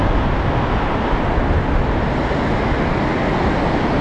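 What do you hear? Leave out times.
Car driving on city roads.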